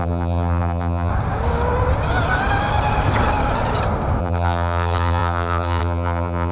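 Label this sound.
RC crawler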